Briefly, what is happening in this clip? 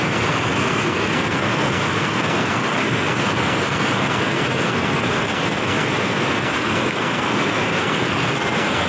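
Fast-flowing mountain river rushing steadily and loudly.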